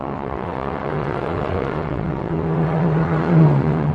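Cessna 172M Skyhawk's four-cylinder piston engine and propeller passing overhead: a steady low hum that grows louder after about two seconds.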